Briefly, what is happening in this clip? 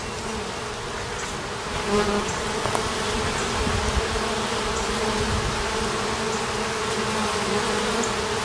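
Many honeybees buzzing in a steady hum as they fly in and out of a hive entrance.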